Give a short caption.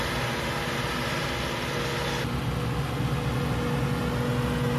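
Claas Jaguar 860 self-propelled forage harvester running under load as it chops maize for silage, a steady heavy engine drone.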